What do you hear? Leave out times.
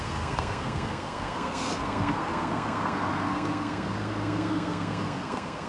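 Steady outdoor road-traffic noise.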